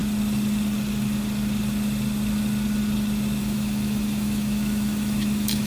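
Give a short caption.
Steady low mechanical hum, with a few faint, sharp clicks of small plastic model-kit parts being handled.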